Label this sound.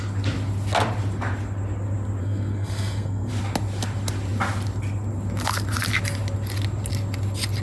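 modeling clay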